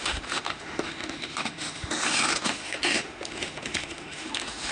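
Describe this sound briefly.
Brown paper parcel wrapping crinkling and tearing as it is cut and pulled open by hand, in irregular crackly bursts.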